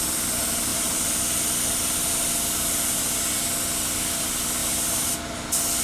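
Compressed-air spray gun hissing steadily as it sprays primer, stopping briefly about five seconds in and then starting again.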